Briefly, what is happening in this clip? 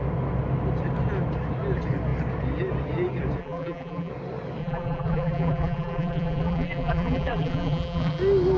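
Ferry engine running under way.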